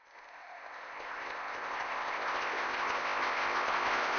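Audience applauding, fading in from silence and growing steadily louder.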